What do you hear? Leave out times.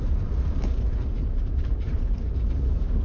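Car on the move: a steady low rumble of engine and road noise, with a faint engine note rising and falling a little.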